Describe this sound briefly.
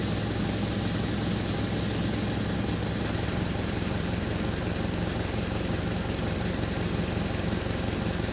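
Engine of a truck-mounted boom lift idling steadily.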